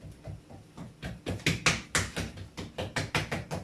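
A run of irregular light taps and clicks from hands working dough on a kitchen counter. It starts about a second in and grows busier toward the end.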